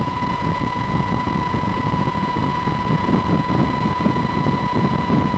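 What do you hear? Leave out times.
Black Hawk helicopter in flight, heard from the open cabin door: steady rotor and engine noise with rushing air and a constant high whine.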